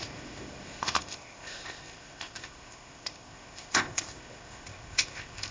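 Plastic bicycle mudguard and its bridge stay being fitted to a bike frame: a scatter of sharp clicks and knocks as the guard is handled and pushed against the frame, the loudest about four seconds in.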